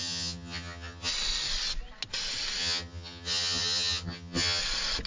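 Aerosol spray-paint cans hissing in a series of bursts, each under a second long, with short breaks between them, as paint is sprayed onto water.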